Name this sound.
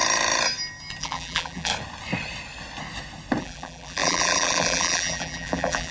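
telephone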